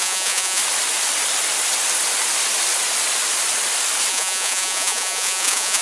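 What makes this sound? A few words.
rain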